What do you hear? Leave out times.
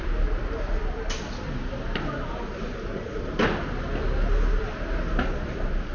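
Market hall ambience: background voices of vendors and shoppers, with scattered sharp knocks and clatters and a low steady rumble underneath.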